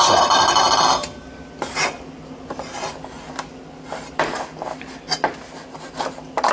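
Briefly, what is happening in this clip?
Chef's knife chopping garlic cloves on a wooden cutting board, with single strokes at uneven intervals.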